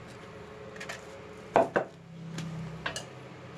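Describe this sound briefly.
Scattered knocks and light clatter of tools and a power cord being handled and set down.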